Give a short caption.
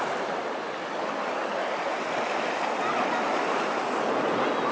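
Small sea waves washing onto a sandy beach: a steady surf wash that swells and eases as the waves come in.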